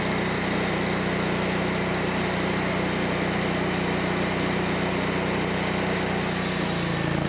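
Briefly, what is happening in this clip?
TimberKing 2020 portable band sawmill running steadily as its blade cuts along a log.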